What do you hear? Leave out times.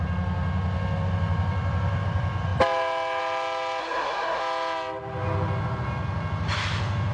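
BNSF diesel freight locomotives approaching with a steady low rumble as they lead a loaded coal train.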